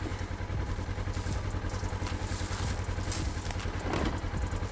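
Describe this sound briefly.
A vehicle engine running steadily while driving, with a few louder bumps along the way.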